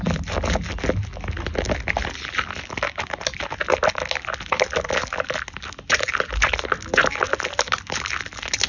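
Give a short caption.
Wet squishing and crackling of thick soap lather as hands squeeze and knead a bar of Dove shea butter soap in foamy water.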